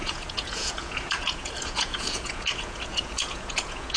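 A person chewing chewy rice cakes in sticky spicy sauce close to the microphone: irregular wet mouth clicks and smacks.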